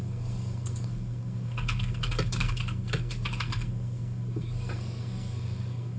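Typing on a computer keyboard: a short run of keystrokes about half a second in, then a longer quick run from about one and a half to three and a half seconds in, over a steady low hum.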